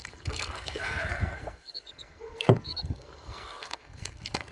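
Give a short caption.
Water sloshing and splashing against a kayak hull.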